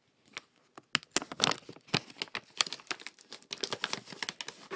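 Rockin' Green laundry detergent's plastic pouch crinkling and rustling as it is handled and opened, in rapid irregular crackles starting about a second in.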